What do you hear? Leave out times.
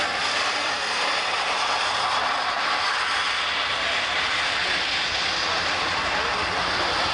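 Lowered mini truck dragging its frame on the asphalt.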